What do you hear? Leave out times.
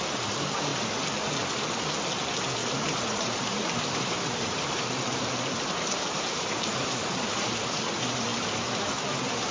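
A steady, even hiss of rain-like noise that does not change, serving as the masking bed for subliminal spoken affirmations, which are not audible.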